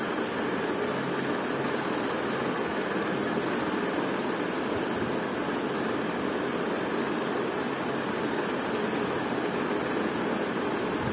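Steady background hiss with a faint low hum, unchanging throughout, with no distinct events.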